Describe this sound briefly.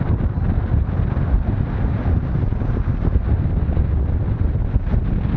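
Wind buffeting the microphone of a moving motorcycle, a steady heavy rumble with the bike's running and road noise underneath.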